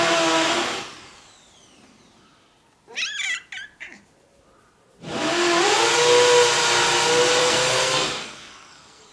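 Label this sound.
drill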